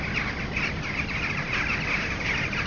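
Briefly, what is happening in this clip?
A large flock of jackdaws calling in flight as they gather to roost, a dense overlapping chatter of short calls.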